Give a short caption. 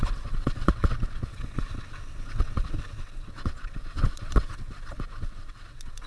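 Mountain bike ridden over a bumpy dirt trail: a rough rumble from the tyres, with frequent irregular knocks and rattles as the bike hits bumps.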